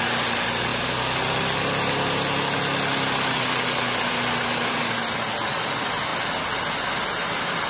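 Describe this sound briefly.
LEGO two-cylinder boxer vacuum engine running on a household vacuum cleaner's suction: a steady rushing hiss of air through the vacuum.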